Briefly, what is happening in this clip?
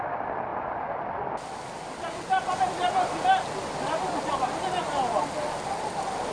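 Heavy rain pouring down.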